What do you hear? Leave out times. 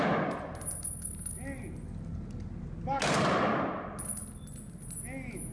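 Rifle honor guard firing a three-volley salute.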